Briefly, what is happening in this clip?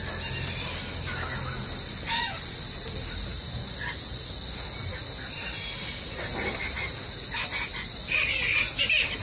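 Steady, high-pitched drone of an insect chorus, holding two even pitches throughout.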